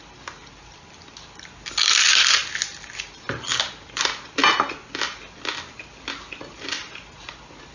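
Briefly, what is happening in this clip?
Crunching bites into crispy pata (deep-fried pork knuckle) skin and close-up chewing.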